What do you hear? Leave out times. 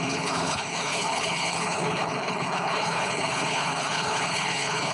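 Steady engine and traffic noise.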